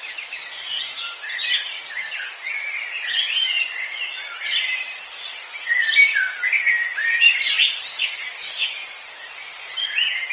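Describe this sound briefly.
Many small birds chirping in the surrounding trees, short overlapping calls coming in busier spells, over a steady faint high hiss.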